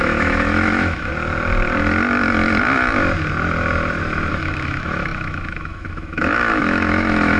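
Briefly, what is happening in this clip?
Yamaha dirt bike engine being ridden along a trail, its pitch rising and falling over and over as the throttle opens and closes and the gears change.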